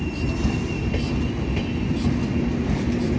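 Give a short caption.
Passenger coaches of an express train rolling past, a steady rumble of wheels running over the rails.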